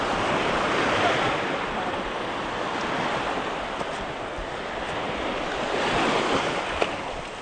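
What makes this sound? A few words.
ocean waves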